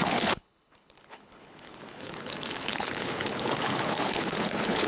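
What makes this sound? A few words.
water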